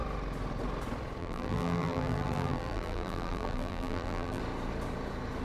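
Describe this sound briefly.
BMW G310GS motorcycle's single-cylinder engine pulling up a gravel mountain road.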